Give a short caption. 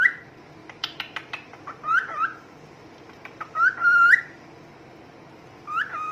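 Male cockatiel singing.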